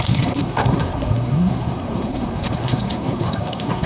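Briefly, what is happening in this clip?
Kitchen food-preparation handling sounds: scattered light clicks and taps of a utensil against a metal baking pan and of plastic food containers being moved, over a low, uneven background rumble.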